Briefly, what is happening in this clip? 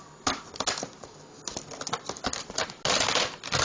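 Irregular clicks and taps of hard plastic parts of a 2000 Honda Accord instrument cluster being handled during disassembly.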